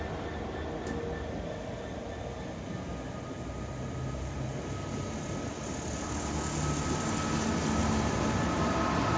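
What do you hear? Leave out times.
A rail-head treatment train hauled by GB Railfreight Class 66 diesel-electric locomotives (EMD two-stroke diesels) passing.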